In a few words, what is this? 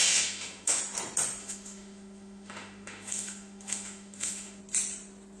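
tools on table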